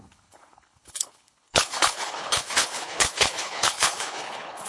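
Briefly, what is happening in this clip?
Competition gunfire, starting with a shotgun.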